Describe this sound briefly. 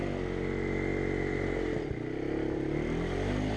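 ATV engine revving under load as the quad is driven through a deep mud hole, its note rising and falling again and again with the throttle.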